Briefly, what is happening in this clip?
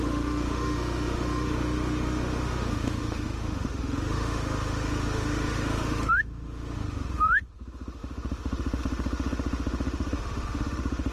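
Motorcycle engine running steadily.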